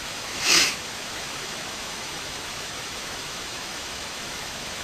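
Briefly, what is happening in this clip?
Steady hiss of background recording noise.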